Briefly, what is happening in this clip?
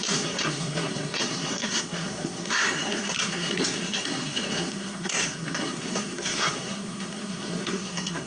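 Metal ammo can and parts handled on a wooden workbench.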